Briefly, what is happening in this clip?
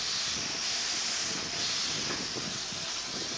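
Narrow-gauge steam locomotive of the Walt Disney World Railroad moving slowly past.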